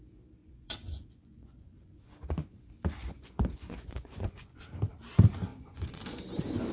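Dogs and a person moving through a sliding glass door from a snowy deck: scattered knocks and footfalls that grow busier from about two and a half seconds in, then a louder rustling noise near the end.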